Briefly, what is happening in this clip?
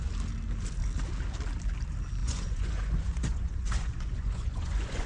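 Wind buffeting the camera microphone, a steady low rumble, with scattered light clicks and taps throughout.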